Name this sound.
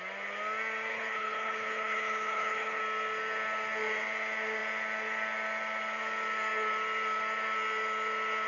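snowmobile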